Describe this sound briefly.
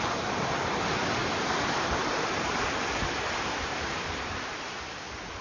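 Ocean surf breaking and washing in.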